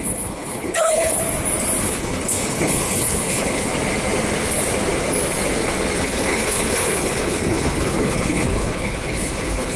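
Concarril MM-90 metro train pulling into the station: a short horn blast about half a second in, then the steady rumble of its wheels on the rails with a faint falling whine as it slows.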